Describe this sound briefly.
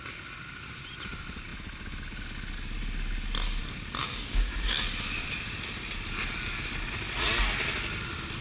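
Several motocross dirt bike engines idling and running at low revs, with occasional knocks.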